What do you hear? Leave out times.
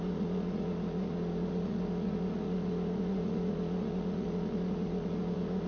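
Ceiling exhaust fan running noisily: a steady hum with the rush of air.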